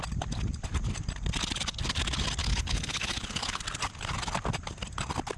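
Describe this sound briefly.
Steel flat bar worked under asphalt roof shingles: scraping and a run of irregular knocks and clacks as the shingles are pried up and their nails worked loose.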